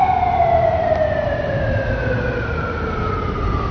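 A siren-like wail gliding slowly and steadily down in pitch, over a low rumble.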